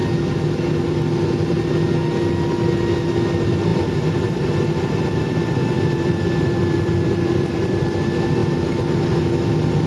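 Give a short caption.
Jet airliner cabin noise on final approach: a steady engine and airflow rumble with a constant hum and a few higher engine whines that drift slightly in pitch.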